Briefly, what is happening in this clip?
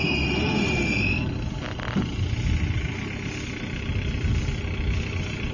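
Mahindra Bolero Pickup's engine running as the heavily loaded truck creeps slowly across rough field ground, a steady low rumble.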